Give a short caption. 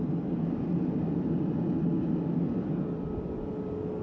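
Steady in-flight cabin noise of a Boeing 787 Dreamliner heard from inside the lavatory.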